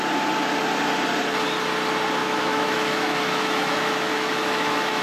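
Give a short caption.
Steady engine drone of fire-service machinery running at the scene.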